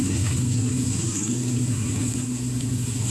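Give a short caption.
A steady low motor hum, with a few brief clicks over it.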